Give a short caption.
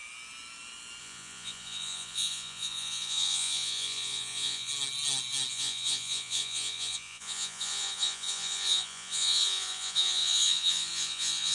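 Dremel rotary tool with a cut-off wheel cutting through a small part. The motor's whine sags in pitch each time the wheel bites and climbs back as it is eased off, with a gritty grinding hiss over it, over and over.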